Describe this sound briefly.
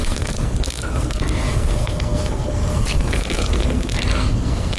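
Biting and crunching into frozen ice pops in plastic tubes, homemade tube 'Pepsi', with scattered, irregular sharp crunches of the ice.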